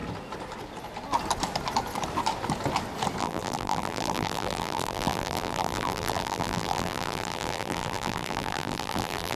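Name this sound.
horse hooves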